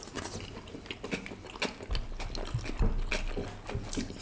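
Close-miked chewing and mouth sounds of people eating malai kofta and naan by hand: many short, irregular wet clicks, with a few low thumps about two and three seconds in.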